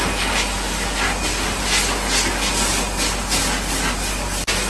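Pet grooming dryer blowing a steady, loud hiss over a wet dog's coat, swelling in short pulses as the air works across the fur.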